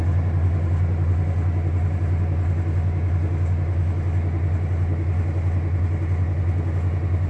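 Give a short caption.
Kenmore top-load washing machine running with its agitator turning: a steady low motor hum that holds even throughout.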